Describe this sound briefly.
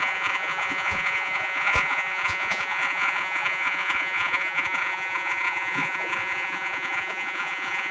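Model Class 47 diesel locomotive's Zimo ZS47A sound decoder playing a steady diesel engine sound through its small speaker as the model runs.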